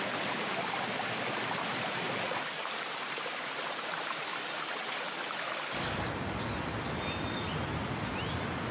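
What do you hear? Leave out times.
Wind rushing over the microphone, growing louder and deeper for a stretch.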